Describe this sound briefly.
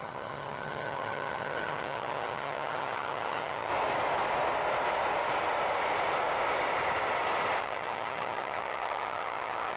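Electric-hauled freight train passing.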